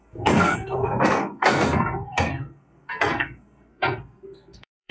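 Hitachi excavator bucket digging into rocky soil: a series of about six loud, gritty scrapes and clatters of rock and dirt, about half a second each. The sound cuts off suddenly near the end.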